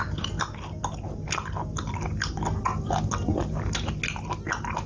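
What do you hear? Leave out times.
Close-up chewing and biting of boiled pig's trotter: many short mouth clicks and smacks, over a steady low hum.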